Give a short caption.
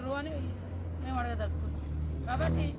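A woman speaking Telugu in short phrases.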